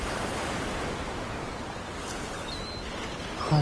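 Sea waves washing and wind blowing over an open microphone: a steady hiss with no clear breaks, with a few faint high chirps. A man's singing voice comes in near the end.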